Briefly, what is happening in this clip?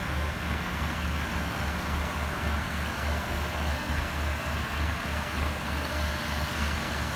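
Diesel engine of a passenger train standing at the platform, idling with a steady low rumble.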